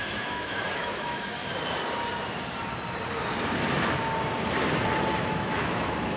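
Tupolev Tu-204 twin-turbofan airliner landing and rolling out: an engine whine with slowly falling tones over a rushing noise that grows louder as the aircraft rolls past.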